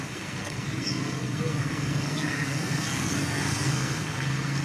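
A motor vehicle engine running, a steady low hum that grows louder about two seconds in.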